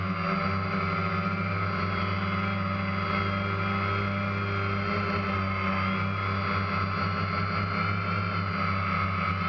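Multirotor drone motors and propellers running with a steady hum and whine, picked up close by the camera the drone carries.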